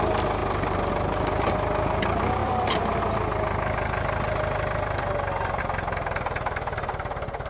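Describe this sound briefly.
Tractor engine running steadily under load as it pulls a disc plough through the soil, its pitch wavering slightly and the sound slowly fading as the tractor moves away.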